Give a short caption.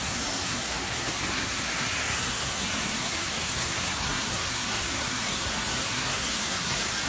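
Fast-flowing river water rushing over rapids: a steady, even rushing noise.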